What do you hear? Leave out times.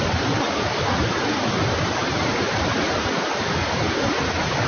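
Shallow rocky stream running steadily, its water rushing over stones in an even, unbroken noise.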